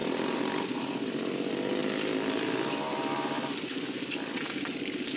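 Yamaha TT-R dirt bike's single-cylinder four-stroke engine idling steadily in neutral.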